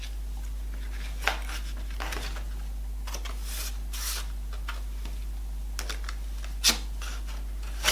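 Cardboard CD packaging being handled: card and paper sliding and rustling as a folded sleeve is opened and its contents pulled out, with a few sharp taps and clicks, the sharpest near the end. A steady low hum runs underneath.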